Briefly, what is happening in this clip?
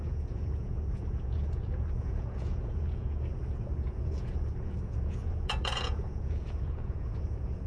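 Wind buffeting the microphone as a heavy, steady low rumble, with the sea washing underneath.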